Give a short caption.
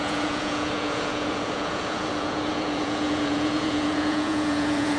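John Deere 9560R tractor's six-cylinder diesel running steadily with a strong, even hum, driving the hydraulics that tip a loaded Miskin DW25 dump wagon to unload it.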